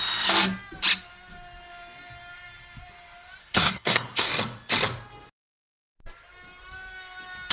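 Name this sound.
cordless drill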